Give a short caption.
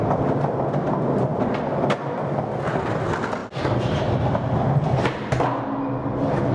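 Skateboard wheels rolling over the wooden floor of a semi-trailer, a continuous rumble broken by several sharp clacks of the board.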